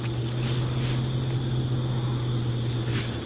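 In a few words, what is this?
vehicle engine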